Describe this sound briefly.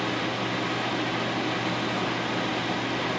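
Steady fan-like hum and hiss of room tone, with a few low, even tones and no distinct clicks or knocks.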